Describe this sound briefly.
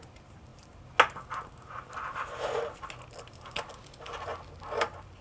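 Hand wire strippers working at the jacket of a thin shielded cable: faint scraping and rustling.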